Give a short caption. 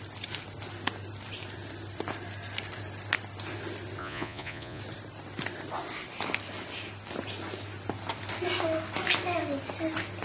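A steady, high-pitched drone of insects, cicadas or crickets, running without a break, with scattered footsteps on paved paths.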